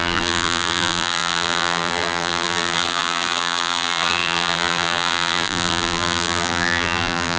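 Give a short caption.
Birds chirping in short, scattered calls over a steady outdoor background hiss.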